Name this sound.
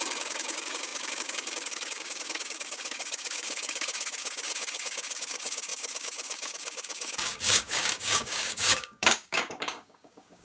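handsaw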